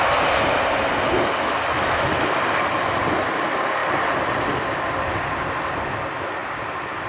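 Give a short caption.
Jet airliner engines: a broad roar that slowly fades.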